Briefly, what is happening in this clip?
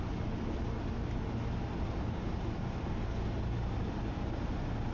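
Street traffic noise heard while walking.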